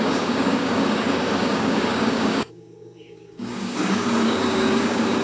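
Countertop blender motor running, blending carrot cake batter. It stops a little under two and a half seconds in and starts again about a second later.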